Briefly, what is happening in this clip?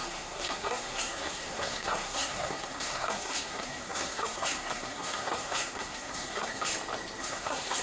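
Model sternwheeler steam engine running slowly on steam.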